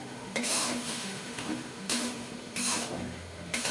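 A metal spatula stirs chopped bottle gourd curry in an aluminium karai, about four scraping strokes through the sizzling pan. It is mixing in the roasted cumin powder and salt just sprinkled on top.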